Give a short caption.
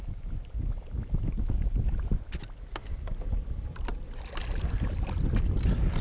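Wind buffeting the microphone in gusts, over water lapping against a bass boat's hull.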